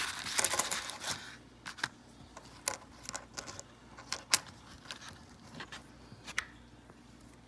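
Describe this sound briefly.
Copper wheat pennies clinking against one another as they are worked out of a paper coin roll, with the wrapper crinkling.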